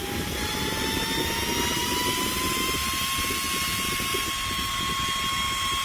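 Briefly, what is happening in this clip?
Small square DC cooling fan spinning up.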